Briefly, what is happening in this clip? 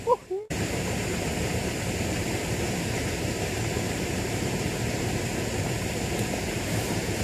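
Steady, even hiss of outdoor riverside ambience.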